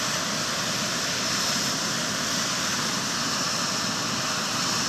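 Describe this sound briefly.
F-16 fighter's jet engine running on the ramp: a steady turbine whine with several high tones over a rushing hiss as the jet taxies.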